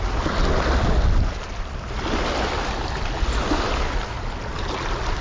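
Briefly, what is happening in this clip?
Gusty wind buffeting the microphone over lake water washing against the bank.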